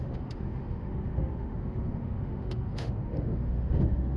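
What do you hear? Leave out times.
A car driving, its engine and tyre noise heard from inside the cabin as a steady low rumble.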